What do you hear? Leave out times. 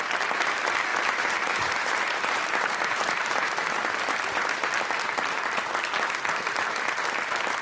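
An audience applauding with loud, sustained clapping.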